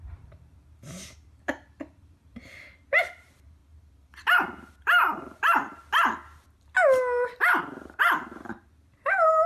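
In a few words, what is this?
puppy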